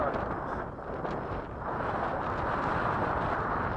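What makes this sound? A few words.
wind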